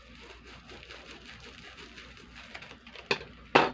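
Plastic bubble-wrap packaging rustling and crinkling as it is cut open with scissors, with two sharp clicks about half a second apart near the end, the second the loudest.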